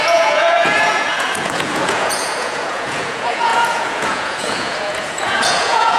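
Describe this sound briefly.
Basketball game in a large gym: a ball bouncing on the wooden court amid footfalls, with voices of players and courtside people calling out, echoing in the hall.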